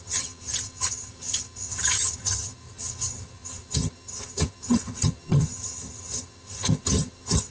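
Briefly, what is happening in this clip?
Glossy slime being squeezed and kneaded by hand against a tabletop: irregular sticky crackling with a few sharp, louder pops.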